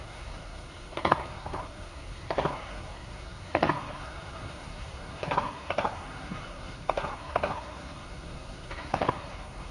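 Aerial fireworks going off: a string of sharp bangs at irregular intervals, about one a second and some in quick pairs, each with a short echo.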